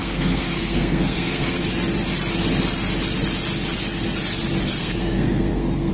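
1500 W handheld fiber laser cleaner ablating rust and oxide off a stainless steel panel: a steady high hiss over a low machine hum, easing off slightly near the end.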